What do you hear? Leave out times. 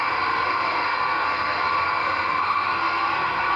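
A few light clicks.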